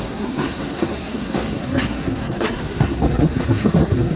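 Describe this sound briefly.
Two narrow-gauge steam tank locomotives double-heading a passenger train past.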